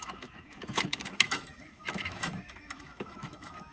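Scattered clicks and rattles of hands working through wiring and plastic connectors inside an ice machine, loudest about one and a half seconds in.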